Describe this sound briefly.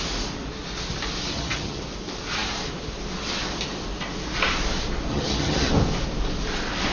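Paper bag crinkling and rustling in irregular crackles and clicks as it shifts on a crawling person's head, with scattered knocks and shuffling of hands and knees.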